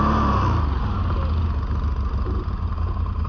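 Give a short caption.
Can-Am Outlander ATV engine running steadily.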